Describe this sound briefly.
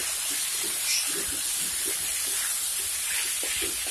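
Potato and ridge gourd pieces sizzling in oil in a kadai while a wooden spatula stirs them, with many soft, irregular scrapes and knocks of the spatula against the pan over a steady hiss.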